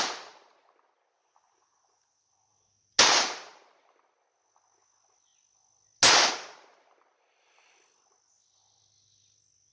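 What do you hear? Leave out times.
Smith & Wesson M&P 380 Shield EZ pistol firing .380 ACP.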